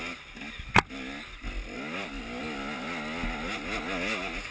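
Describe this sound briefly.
Enduro motorcycle engine heard onboard, revving up and down over and over as the rider accelerates and backs off through the turns of a dirt course.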